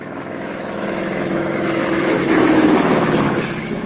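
Stearman biplane's radial engine and propeller in a low flyby, growing louder to a peak about three seconds in, then its pitch dropping slightly as it passes overhead.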